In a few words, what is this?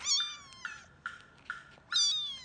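kitten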